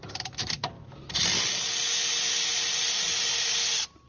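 A few light metal clinks as a wrench and ratchet are fitted. Then a cordless electric ratchet runs steadily for about two and a half seconds, spinning out a caliper slide pin bolt, and stops suddenly.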